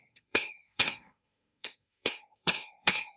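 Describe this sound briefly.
Repeated sharp metal-on-metal strikes, each with a short clear ring, on a motorcycle engine's open crankcase and crankshaft.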